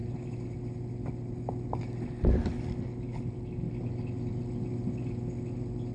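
Clear plastic cup handled against a tabletop: a single sharp knock about two and a half seconds in and a few faint clicks, over a steady low hum.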